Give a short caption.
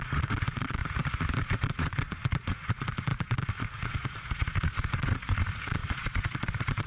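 Fireworks firing from the ground at close range in a rapid, unbroken barrage: dense popping and crackling over a heavy rumble, very loud throughout.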